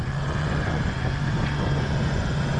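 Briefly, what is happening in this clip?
Four-wheel drive towing a camper trailer across beach sand, its engine running steadily under load.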